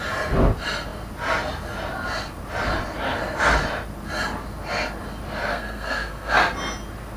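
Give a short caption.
Caked grass clippings being scraped out of the underside of a lawn mower deck with a hand tool.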